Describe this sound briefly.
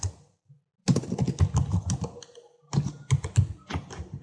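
Typing on a computer keyboard: quick runs of keystrokes in several bursts, broken by short pauses.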